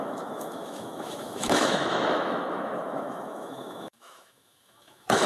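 Two gunshots from the range, a few seconds apart, each followed by a long echo that fades away. The sound drops out to dead silence for about a second just before the second shot.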